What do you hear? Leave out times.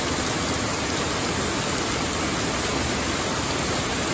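Steady heavy rain falling on a leafy forest canopy: an even, unbroken hiss of drops on leaves.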